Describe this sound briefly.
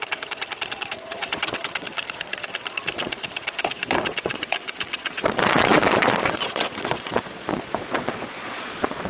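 Engine hoist lifting a 1,300 lb steel keel.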